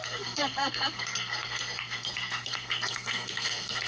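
A person laughs briefly, then a run of sharp, irregular clicks follows, a few a second, over a steady low hum.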